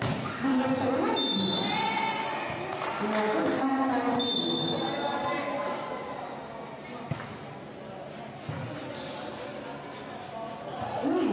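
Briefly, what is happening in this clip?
Players and spectators shouting and calling out in a large, echoing gymnasium, with sharp slaps and thuds of a volleyball being struck at intervals during a rally.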